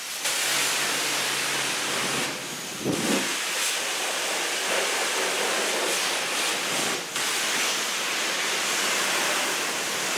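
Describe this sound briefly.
Pressure washer spraying grease and grime off a zero-turn mower's engine and deck: a loud hissing spray that cuts out briefly and starts again many times as the trigger is let go and squeezed.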